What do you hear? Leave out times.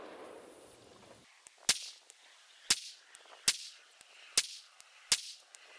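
Bear Creek Arsenal AR-15 in 6.5 Grendel fired from a bench rest.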